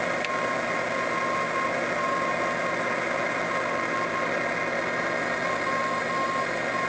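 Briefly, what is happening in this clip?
The KH6HME/B 6-metre Morse code beacon from Hawaii, received over F2 propagation on a Kenwood TS-680S: a thin keyed tone near 1 kHz sends dots and dashes over steady receiver hiss, weak and fading in and out. A few faint static clicks come through.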